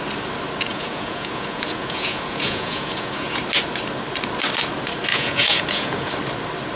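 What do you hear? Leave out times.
A square of origami paper being folded and creased by hand: faint scattered crisp rustles and ticks of the paper.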